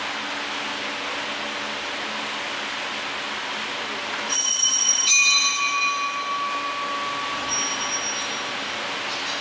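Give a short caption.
Steady background noise with a low hum.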